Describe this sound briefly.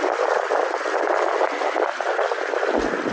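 A motor cruiser passing on the river, its engine running under a steady wash of water and wind noise on the microphone.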